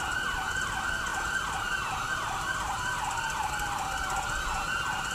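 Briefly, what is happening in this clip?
Several emergency-vehicle sirens sounding at once.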